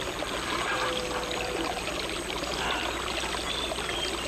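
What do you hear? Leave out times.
Rain forest ambience: a stream running steadily.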